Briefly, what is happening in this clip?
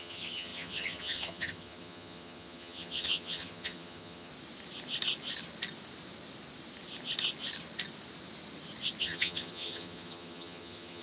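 A small bird calling outdoors.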